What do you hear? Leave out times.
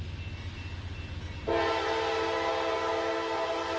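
Norfolk Southern freight train's diesel locomotives passing close by, engines rumbling, while the multi-chime air horn sounds two long blasts, a short one and a final long one: the standard grade-crossing signal.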